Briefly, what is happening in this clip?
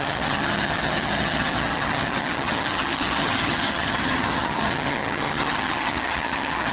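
Road traffic.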